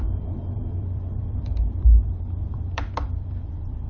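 A handful of short sharp clicks from computer mouse handling, one near the start and then two close pairs, with a dull low thump about two seconds in, over a steady low hum.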